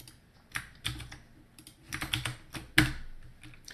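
Keys tapped on a computer keyboard in short scattered clusters of clicks, the loudest single stroke about three seconds in, as a password is entered at an SSH login prompt.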